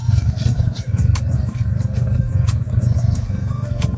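Domestic kitten purring loudly and steadily right at the microphone, a deep motorboat purr. Scratchy clicks run through it as its fur and face rub against the camera.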